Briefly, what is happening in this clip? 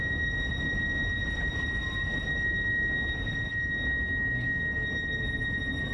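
Freight train boxcars rolling slowly past, with a steady rumble of steel wheels on rail.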